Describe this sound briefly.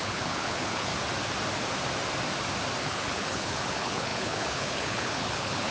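Rushing water of a waterfall, a steady dense hiss with no lulls.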